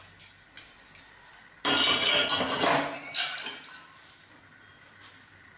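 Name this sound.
water pouring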